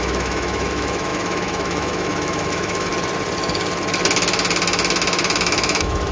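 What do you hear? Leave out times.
Steady mechanical clatter and hum, typical of a home-movie film projector running, with a faint steady whine.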